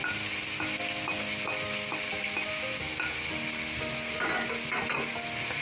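Chopped shallots and red chilli sizzling in hot oil in a nonstick wok, with a wooden spatula tapping and scraping against the pan as it stirs; a quick run of scrapes comes about four and a half seconds in.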